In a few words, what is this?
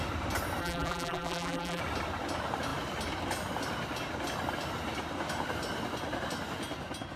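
train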